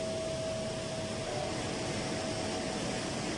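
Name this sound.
machinery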